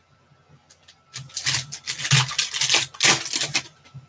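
Foil trading-card pack wrapper being torn open and crinkled by hand: a dense crackling rustle that starts about one and a half seconds in and stops just before the end.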